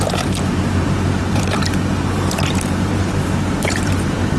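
A steady low hum with a few faint, soft taps as a pastry brush dabs syrup onto sponge cake.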